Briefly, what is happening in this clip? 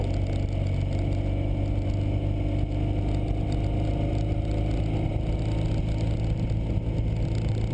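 2009 Ural Patrol sidecar motorcycle's air-cooled boxer twin running steadily while riding on a snowy road.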